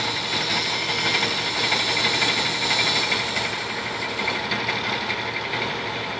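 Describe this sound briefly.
Crawler dozers' diesel engines running steadily as they push and spread gravel base, with an excavator working nearby.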